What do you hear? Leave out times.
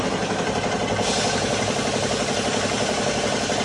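Stainless-steel ribbon blender running: its electric motor and turning ribbon agitator give a steady hum.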